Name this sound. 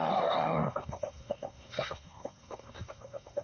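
chicken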